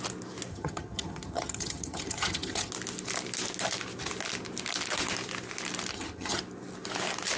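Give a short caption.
Plastic mailer bag crinkling and crackling as hands pull it open and rummage inside.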